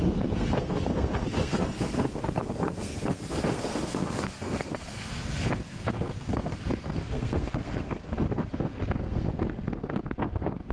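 Airbus A320 jet airliner's engines at takeoff thrust during the takeoff roll and lift-off: a steady loud rumble with a high whine that slowly drops in pitch as the aircraft passes. Gusts of wind buffet the microphone throughout.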